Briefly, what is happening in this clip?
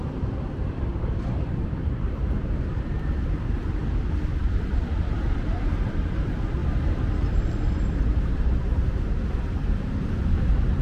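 Steady city road traffic: a low, continuous rumble of passing cars and buses that slowly grows louder.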